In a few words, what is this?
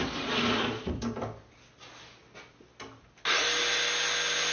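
cordless drill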